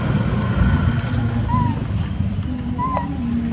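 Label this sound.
animal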